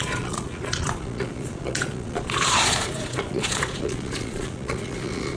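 Crispy fried chicken crunching as it is bitten and chewed close to the microphone: a string of sharp crackles, loudest a little under two and a half seconds in.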